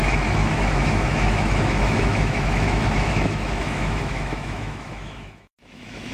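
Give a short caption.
Classic cars' engines idling as the cars roll slowly past one after another, a steady low rumble.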